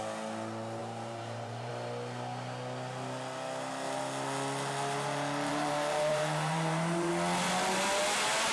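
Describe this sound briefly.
Turbocharged Mitsubishi Evo 8 four-cylinder on a chassis dyno.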